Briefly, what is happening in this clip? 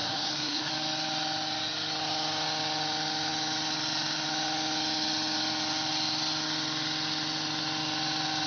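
Gas-powered hedge trimmer's small engine running steadily at high revs as its blades shear through a shrub.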